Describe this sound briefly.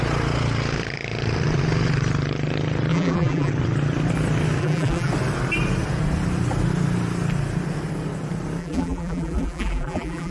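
Road traffic.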